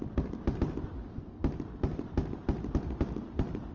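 Aerial fireworks display going off: a rapid, uneven run of sharp bangs and crackling pops, several a second, over a low rumble, picked up by a handheld Nintendo 3DS's small microphone.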